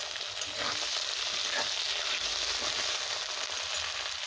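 Fish fat and innards sizzling loudly in hot oil in a kadai, a steady, high hiss just after they went into the pan.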